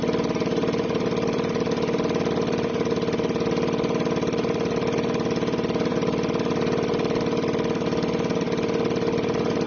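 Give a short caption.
A small engine aboard a bamboo-outrigger fishing boat running steadily: a constant, unchanging drone.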